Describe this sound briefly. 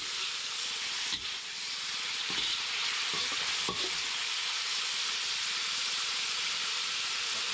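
Chicken pieces sizzling in a hot wok, with a metal ladle scraping and clacking against the wok as they are stir-fried.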